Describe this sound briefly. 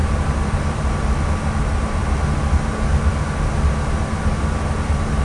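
Airbus A320 flight-deck noise in flight: a steady rush of airflow and a deep engine rumble, with a steady hum and a fainter high whine from the cockpit equipment.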